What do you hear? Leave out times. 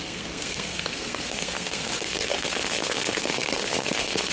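Steady rain falling on a surface, with many individual drops ticking through the hiss.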